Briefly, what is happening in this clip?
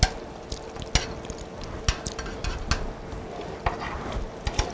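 Metal spatula spreading chocolate frosting in a glass baking dish, its blade scraping and clicking against the glass in irregular light taps, a few louder than the rest.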